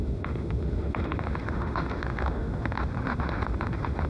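Irregular crunches and clicks of icy slush and snow being handled at an ice-fishing hole as the setline is pulled up, over a low steady rumble.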